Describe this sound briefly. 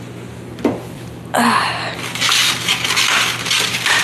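A cooking utensil scraping and clinking against a pan, with a few sharp clinks among the scrapes, over a steady low hum.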